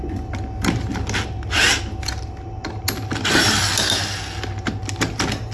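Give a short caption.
Cordless drill running a socket to back fasteners out of a go-kart front hub.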